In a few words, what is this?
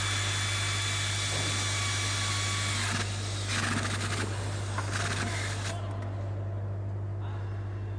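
air tool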